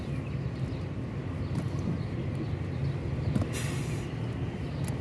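Small boat's motor running steadily with a low rumble. A short rustling hiss comes near four seconds in.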